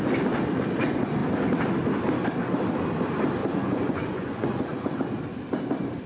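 Loaded stone hopper wagons of a freight train rolling past, with a steady rumble and the wheels clattering over rail joints. The sound fades near the end as the last wagon clears.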